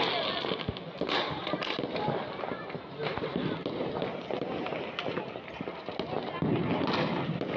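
Firecrackers going off in an irregular string of sharp pops and cracks, sometimes several in a second, with people talking underneath.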